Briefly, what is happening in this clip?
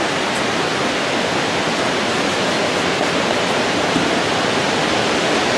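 Steady rushing outdoor background noise with no clear pitch.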